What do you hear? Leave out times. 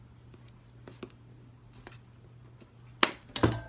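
Scattered clicks, taps and light crinkling from a thin lead hobby came strip being pressed and worked by hand around the edge of a stained glass piece, with the glass and tools knocking now and then on the work board. A faint steady low hum runs underneath.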